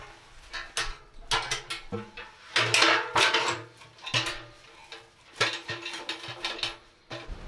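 Camp Chef Alpine steel wood stove being assembled: a run of metal clanks, knocks and scrapes as its legs are fitted and the stove and stovepipe sections are handled, loudest about two and a half seconds in.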